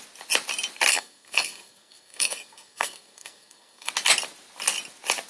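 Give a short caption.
Plastic Rubik's Cube being turned quickly by hand to scramble it.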